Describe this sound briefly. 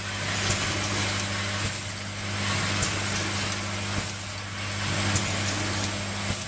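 Automatic XLR connector assembly machine running.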